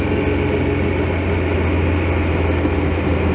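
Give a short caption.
Triumph Tiger Explorer XRx motorcycle's three-cylinder engine running on the road with wind and road rush.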